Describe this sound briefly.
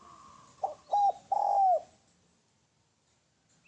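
Spotted dove (derkuku) cooing.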